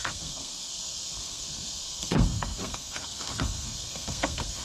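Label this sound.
fish scaler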